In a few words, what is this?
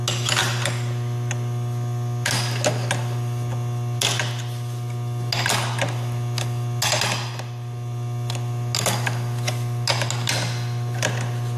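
wrench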